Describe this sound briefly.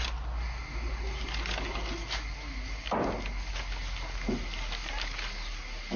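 Outdoor ambience.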